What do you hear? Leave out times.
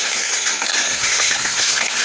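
Footsteps crunching through dry leaf litter, a dense, irregular crackle of small clicks.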